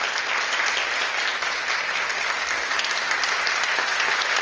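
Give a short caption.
Audience applauding: the steady clapping of many hands, holding at an even level throughout.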